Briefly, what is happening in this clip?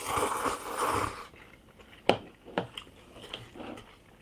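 A person slurping kimchi udon noodles.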